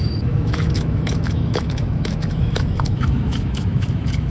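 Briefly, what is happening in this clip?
Wet clay being trodden with bare feet.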